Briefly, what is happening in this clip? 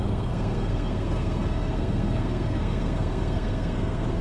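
Helicopter in flight: a steady, loud drone of rotor and turbine with a high whine over a deep rumble.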